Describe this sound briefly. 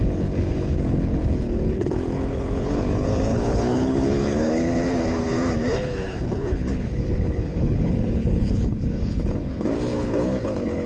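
Yamaha YZ465G two-stroke single-cylinder motocross engine under race load, revving up and falling back over and over as the rider works the throttle and gears, with a couple of brief throttle cuts. Wind rushes over the helmet-mounted microphone.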